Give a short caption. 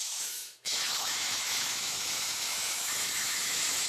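Langmuir Systems Crossfire XR CNC plasma table cutting steel plate: the plasma torch's loud, steady hiss, broken by five brief gaps.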